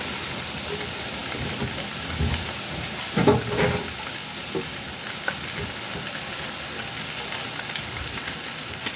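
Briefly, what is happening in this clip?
Whole fish frying in a nonstick pan, a steady sizzle with a few louder crackles now and then.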